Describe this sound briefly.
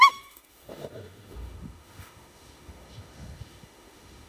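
Two dogs meeting and sniffing.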